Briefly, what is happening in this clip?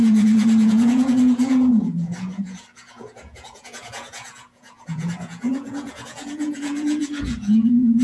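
A paintbrush rubbing and scraping across canvas in quick strokes.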